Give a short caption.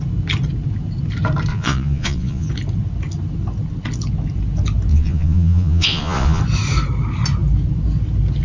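Close-miked eating sounds: chewing and lip-smacking on crab meat, with many sharp clicks and cracks from crab shell being handled and broken, over a steady low hum.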